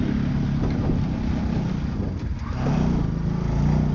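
Motorcycle engine running as the bike is ridden over a rough, rocky dirt track, its note climbing about three seconds in, over a heavy low rumble of wind and bumping on the microphone.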